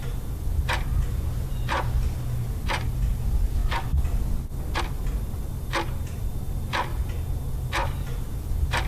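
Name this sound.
clock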